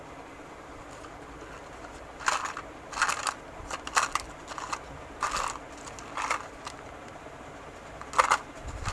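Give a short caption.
Hands handling a small idol's crown and dress.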